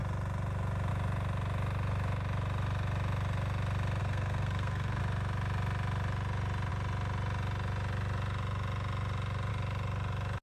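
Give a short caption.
Weima BSR 1100 BE tiller's 12 hp single-cylinder diesel engine running steadily under load as the tiller works the soil.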